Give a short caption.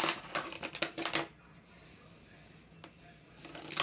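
Plastic eyeglass frames clattering and scraping on a hard desktop as a cat's paw bats them about. The clicks and knocks come in two bursts.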